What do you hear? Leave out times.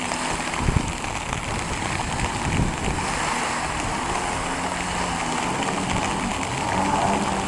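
Jet ski engines running at speed out on the water, the engine note shifting up and down as the riders throttle and turn, over a steady hiss of wind and surf.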